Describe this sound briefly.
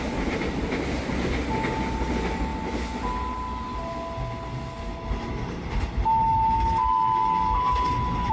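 A diesel locomotive-hauled passenger train passing through the station.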